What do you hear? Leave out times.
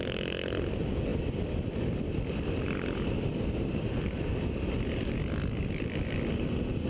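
Enduro motorcycle running at high speed off-road, its engine note shifting a little with the throttle, mixed with heavy wind rush on the onboard microphone.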